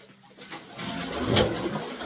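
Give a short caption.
Spring water running from a hose.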